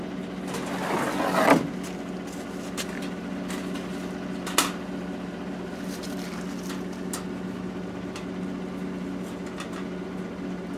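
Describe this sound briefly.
Pickup truck engine idling with a steady hum, under scattered clicks and rattles of a wire live-animal trap being lifted, set down and its door worked.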